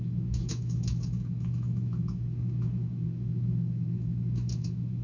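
Typing on a slim, low-profile computer keyboard: short flurries of key clicks with pauses between them, over a steady low hum.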